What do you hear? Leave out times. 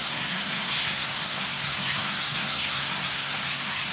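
Steady outdoor hiss with no clear single source, with a few faint, short falling chirps scattered through it.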